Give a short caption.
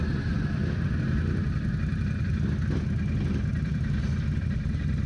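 ATV engine running under throttle on a trail ride, loud and continuous, its pitch stepping down and back up several times as the rider eases off and accelerates again.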